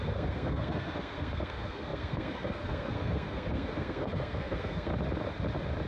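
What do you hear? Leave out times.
Heritage steam-hauled train running along the track, heard from an open carriage window: a steady rumble of wheels on rails with wind buffeting the microphone.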